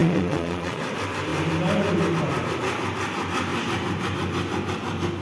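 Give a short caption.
A long knife blade sawing back and forth through a sheet of thick cardboard.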